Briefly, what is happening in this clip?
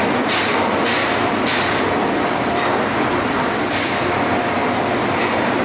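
Steady, even noise of pipe welding work inside a ship's steel tank, continuous and without pauses.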